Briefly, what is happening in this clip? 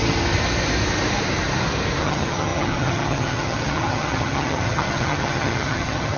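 Street traffic noise: a motor vehicle's engine rumbling nearby.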